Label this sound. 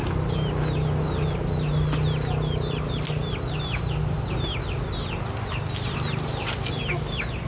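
bird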